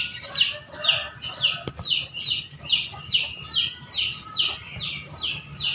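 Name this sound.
bird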